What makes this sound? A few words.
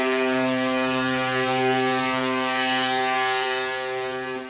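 ship horn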